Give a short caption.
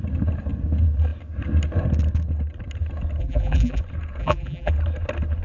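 Mountain bike riding noise on a snowy forest track, picked up by a GoPro: a heavy low rumble of wind and tyres rolling over snow and gravel, with clicks and rattles from the bike over bumps.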